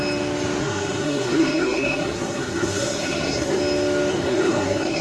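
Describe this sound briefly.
Steady drone of factory machinery, with a constant low hum and faint short high tones coming and going.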